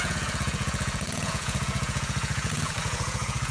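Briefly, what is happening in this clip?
Montesa Cota 4RT trials bike's four-stroke single-cylinder engine running low and steady, with about a dozen short throttle blips and sharp knocks as the bike is hopped onto and over logs.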